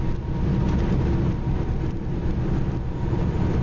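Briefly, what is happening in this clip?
Steady engine and road rumble heard from inside a vehicle's cab while it cruises along a highway.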